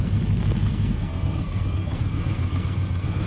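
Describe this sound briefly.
Engines of classic vehicles passing slowly one after another.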